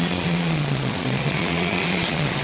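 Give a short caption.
Muddy floodwater rushing through a concrete storm canal: a steady, even rush of noise.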